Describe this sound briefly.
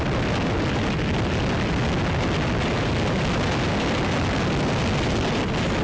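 Steady wind rush over the microphone of a camera on a moving motorbike, with the bike's engine and tyre noise underneath.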